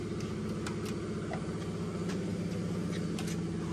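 An engine idling steadily, with a few light clicks and taps over it.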